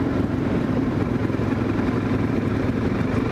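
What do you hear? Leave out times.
Suzuki DR-Z400S's single-cylinder four-stroke engine running as the bike rides along. The engine pitch holds steady.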